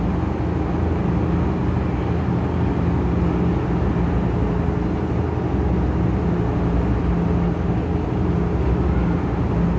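Steady background hum and rushing noise with a low drone, unchanging throughout.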